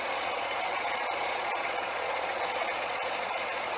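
Steady hiss with a few faint scattered clicks: the surface noise of an old film soundtrack.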